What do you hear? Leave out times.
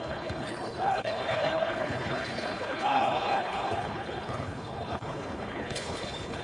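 Basketball game sounds in a gym: a ball bouncing on the court floor and sharp knocks of play, under shouting and chatter from players, coaches and spectators, echoing in the large hall.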